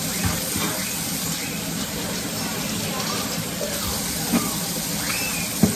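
Kitchen tap running steadily into the sink, with a couple of faint knocks near the end.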